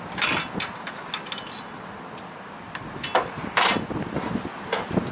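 Knocks, clunks and scrapes of metal as the hinged lid and coal box of a miniature steam locomotive's tender are handled, the loudest cluster a little past halfway.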